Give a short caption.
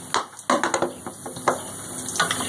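Socket ratchet clicking in short irregular bursts as the 9/16 bolts holding the muffler are backed out.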